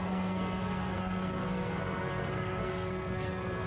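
Steady electric fan motor hum with a low drone and several faint overtones, blowing across a smoking charcoal grill of mutton skewers, with a faint hiss over it.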